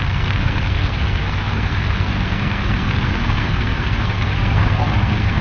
This is a pond with a fountain located in the Smyrna Market Village which is frequented by water fowl. It's near a road and sidewalk, so you can hear traffic sounds and bikes. There was a visitor sitting in the swing bench on the left while I was taking the recording.
Recorded with Tascam Dr-100mkiii with dead cat wind screen.
Georgia, United States